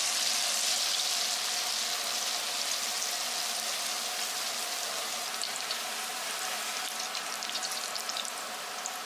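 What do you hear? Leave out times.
Battered pieces deep-frying in a stainless fryer full of hot oil.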